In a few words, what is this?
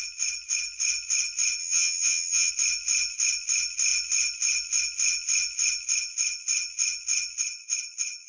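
jingle bells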